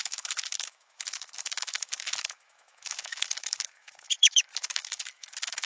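Crunching and rustling from a hiker climbing a steep trail, in crackling stretches of about a second with brief pauses between them. A bird gives a short chirp of two or three quick notes about two-thirds of the way through.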